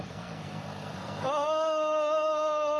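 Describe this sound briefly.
Small dirt bike engine revving up and down unevenly under throttle in the creek.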